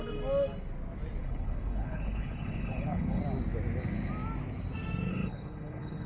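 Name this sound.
vehicle horn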